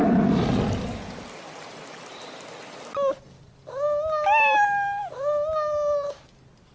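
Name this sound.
cat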